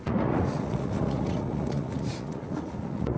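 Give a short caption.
Aerial firework shells going off.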